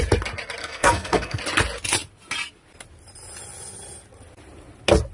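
Dry tartary buckwheat tea grains being tipped from a canister into a glass jar: a string of small rattling clicks against the glass, a soft pouring hiss, and a single sharp knock about five seconds in.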